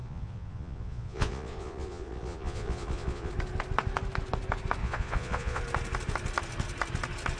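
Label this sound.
car engine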